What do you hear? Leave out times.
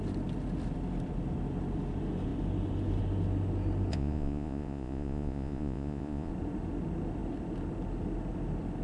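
Inside a moving car: steady road and engine rumble, with a few short knocks.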